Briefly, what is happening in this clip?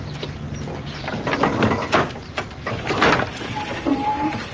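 Wooden boards knocking and clattering as they are pulled loose and moved.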